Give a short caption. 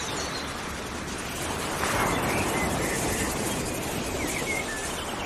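Outdoor nature ambience.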